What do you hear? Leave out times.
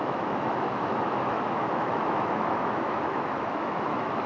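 Steady hum of distant road traffic, an even wash of noise with no single vehicle standing out.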